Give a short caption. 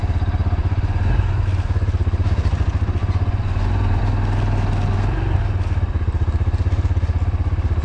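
Motorcycle engine running steadily as the bike rides over a bumpy dirt track, with occasional knocks from the rough ground.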